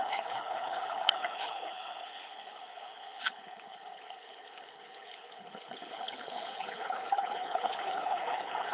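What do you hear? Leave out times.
Scuba diver breathing through a regulator, heard underwater.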